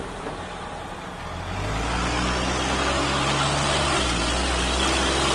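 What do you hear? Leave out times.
Mercedes-Benz O-500M city bus's diesel engine under way, heard from aboard, with the exhaust holed.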